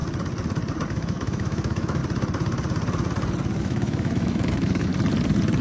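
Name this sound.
mini bike engine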